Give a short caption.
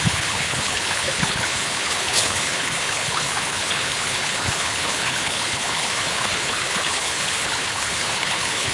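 Steady rushing hiss of river water flowing along the bank, with a few soft low thumps now and then.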